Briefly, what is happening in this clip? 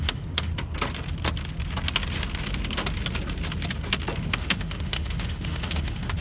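Rain pelting a car's windshield and roof: a dense, steady patter of drops over a constant low rumble.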